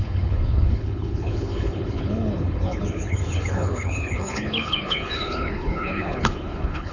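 Outdoor ambience: a steady low rumble with faint distant voices, and birds chirping in the second half. A single sharp click comes about six seconds in.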